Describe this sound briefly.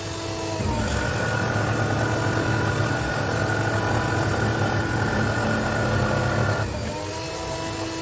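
Scroll saw running with a steady motor hum.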